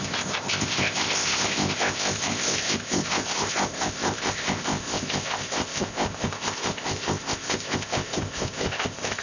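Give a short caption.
Fintec 1107 jaw crusher crushing limestone: a steady engine drone under a constant, fast clatter and cracking of rock in the jaws.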